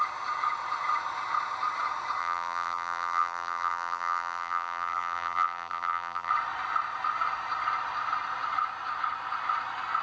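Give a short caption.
HO-scale Conrail B36-7 model locomotive's sound decoder playing its GE diesel engine sound through the model's small speaker as it runs along the track, steady throughout.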